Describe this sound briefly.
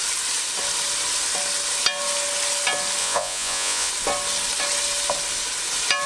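Sliced precooked sausage, onions and garlic sizzling in olive oil in a stainless steel pot, stirred with a wooden spoon. The spoon knocks the pot several times, and each knock makes the pot ring briefly.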